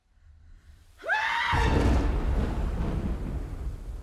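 A short scream that slides up and then down in pitch, about a second in, running straight into a loud, deep rumbling boom that slowly fades: a horror-film scare sting.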